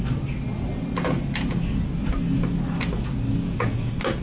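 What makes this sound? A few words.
cable handling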